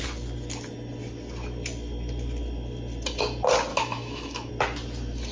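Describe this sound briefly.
Scattered clicks and light clinks of tableware and food being handled while eating, a few sharper taps standing out, over a steady low hum.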